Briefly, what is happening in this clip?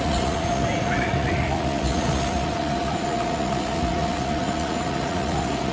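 Lealde TCN-10 CNC lathe running with its chuck and workpiece spinning.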